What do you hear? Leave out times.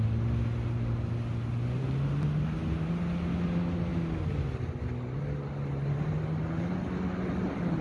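Jet ski engine running at speed over the rush of water and wind.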